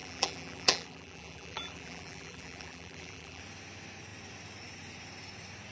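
Metal clinks from a hand tool working on a truck's wheel hub: two sharp clinks about half a second apart, then a lighter clink that rings briefly, over a steady low hum.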